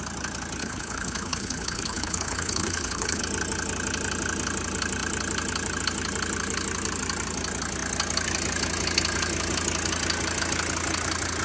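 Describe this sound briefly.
Mercedes-Benz 300D turbo diesel engine idling steadily, with the even, rapid clatter of a diesel at idle.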